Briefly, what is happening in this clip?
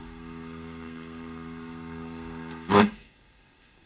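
Small DC motor under PWM drive from a PIC microcontroller, humming with a steady pitch and many even overtones, the whine of the PWM switching in its windings.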